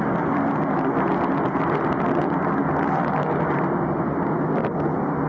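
Rockwell B-1B Lancer's four turbofan engines at high power as the bomber climbs away, a loud, steady, deep jet noise.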